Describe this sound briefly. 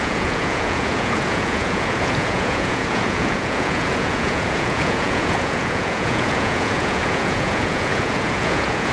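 Small mountain creek rushing over rocks, a steady, even water noise.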